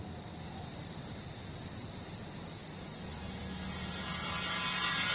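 Crickets chirping in a steady pulsing trill. From about halfway, a hiss and a few thin high steady tones swell up and grow louder underneath them.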